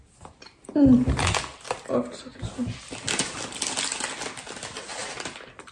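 Snack wrapper crinkling as it is torn open and handled, a dense run of crackles from about two seconds in until near the end, after a brief vocal sound about a second in.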